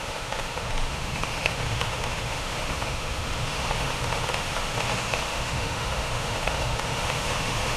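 Beef roast and vegetables sizzling in a stainless steel pot on the stovetop: a steady crackling hiss with faint pops, growing slightly louder, over a low hum.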